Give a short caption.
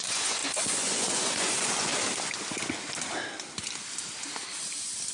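Small wood stove burning, with a steady hiss and scattered crackles and clicks.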